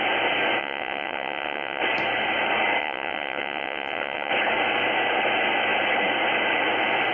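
Tecsun S-2200x shortwave receiver in single sideband giving out steady static as it is tuned up through the 3 MHz aeronautical band, with no station coming through. The hiss is even and stops short of the high treble.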